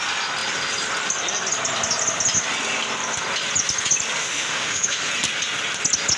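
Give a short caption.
Belt-driven metal-spinning lathe running steadily, turning an aluminium pot.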